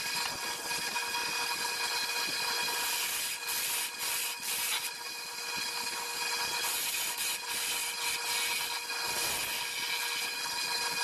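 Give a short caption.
Wood lathe running with a steady motor whine while tool work on the spinning black walnut makes a rasping noise that comes and goes.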